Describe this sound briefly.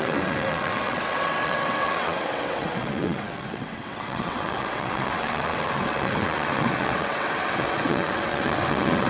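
Farm tractor's diesel engine running hard under load as the tractor struggles through deep mud.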